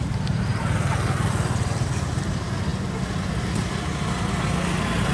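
A steady low rumble with a faint hiss, and one sharp click a little under three and a half seconds in.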